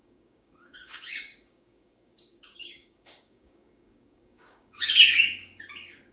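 Lutino cockatiel chirping in three short bouts: one about half a second in, a briefer pair of chirps around three seconds, and the loudest bout about four and a half seconds in.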